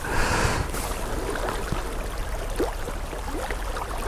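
Stream water flowing steadily, a faint even wash of sound with no speech over it.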